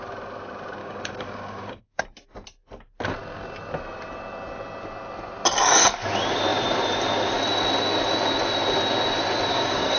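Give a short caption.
De'Longhi Magnifica super-automatic coffee machine frothing milk for a cappuccino: steam hissing through the milk frother.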